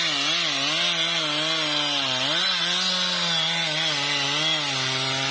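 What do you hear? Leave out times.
Stihl MS 660 two-stroke chainsaw under full throttle, cutting through a felled trembesi log.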